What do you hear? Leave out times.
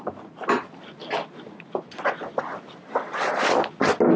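Red plush upholstery fabric and foam rubbing and scraping as a padded armrest cover is pushed and worked down into a sofa armrest by hand.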